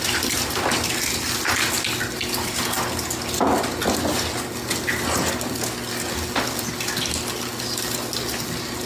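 Scattered small clicks and plastic crinkles from a congregation handling and drinking from small plastic communion cups, with a louder short sound about three seconds in, over a faint steady hum.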